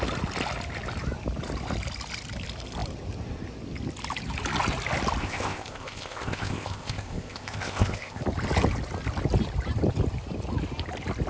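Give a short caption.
Shallow water splashing and sloshing as a person lying in it moves her legs, with wind rumbling on the microphone.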